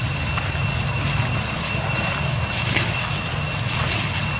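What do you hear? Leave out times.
A steady drone: a constant high-pitched whine over a low rumble.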